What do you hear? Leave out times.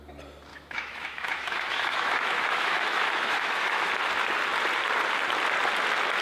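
A didgeridoo drone dies away.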